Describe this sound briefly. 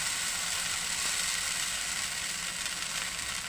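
Batter sizzling steadily in a hot oiled non-stick frying pan as it is spread out into a round.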